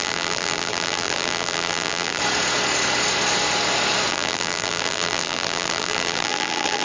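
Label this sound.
engine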